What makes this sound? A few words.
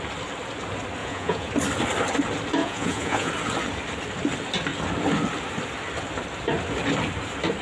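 pot and spoon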